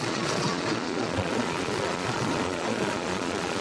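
Steady, even rushing noise with no speech, picked up by an open microphone.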